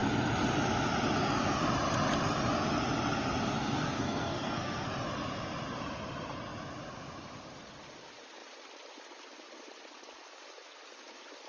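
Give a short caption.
Steady rush of flowing stream water with a slowly sweeping tone.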